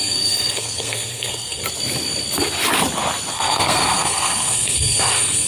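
Night insects trilling steadily, with a repeated short high chirp. Close by are a few sharp clicks and a brief rustle, about two and a half to four seconds in, from brush and twigs being handled near the microphone.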